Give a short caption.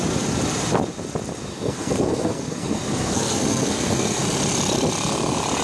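Wind buffeting the microphone of a moving motorcycle, over the sound of its engine and the traffic.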